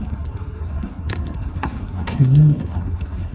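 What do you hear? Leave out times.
Small clicks and rustles of wiring connectors and leads being handled over a steady low hum.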